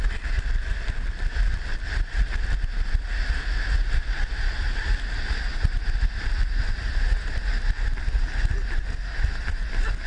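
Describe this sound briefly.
Plastic sled sliding fast down a bumpy snow slope, a steady rumbling scrape over the snow, with wind buffeting the microphone throughout.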